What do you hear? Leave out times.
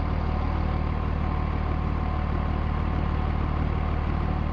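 M113 armoured personnel carrier's diesel engine running under way.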